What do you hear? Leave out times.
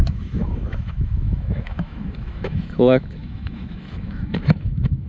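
Low rumbling wind and handling noise on a moving camera's microphone, with scattered clicks.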